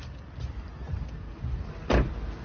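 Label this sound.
car door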